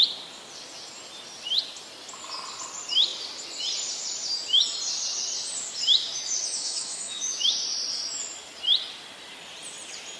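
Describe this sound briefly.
Birds chirping.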